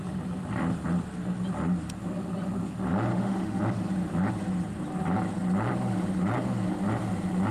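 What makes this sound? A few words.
race car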